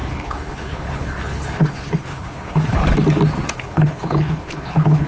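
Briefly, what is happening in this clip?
Finches cracking sunflower seeds at a metal-dish feeder.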